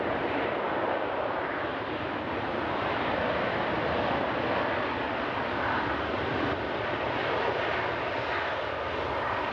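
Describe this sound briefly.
Airbus A330-200 jet engines (Rolls-Royce Trent 700 turbofans) running through a landing.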